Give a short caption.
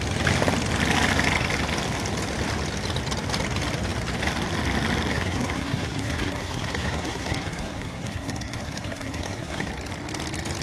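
Motorcycle engines running at idle.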